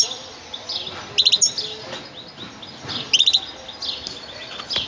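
A first-year European goldfinch singing. Three short, loud runs of rapid high notes come about every one and a half seconds, with softer twittering between them.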